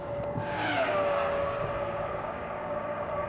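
Formula One car's V10 engine at high revs, its pitch falling sharply about half a second in and then holding a steady high note.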